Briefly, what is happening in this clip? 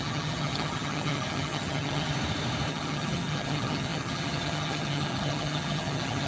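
Caterpillar 320C hydraulic excavator's diesel engine running steadily under work.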